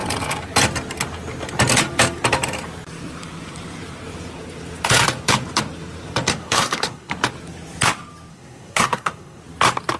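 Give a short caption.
Plastic toys being handled: clear plastic Dragon Ball balls and a plastic Tonka toy dump truck.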